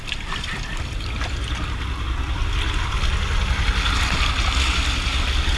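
Water churning and trickling steadily around a pedal boat as its paddle wheel turns, over a low rumble.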